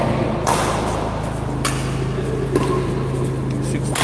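Badminton rally: rackets strike the shuttlecock about once a second, four sharp hits, the last near the end the loudest, over a steady low hum.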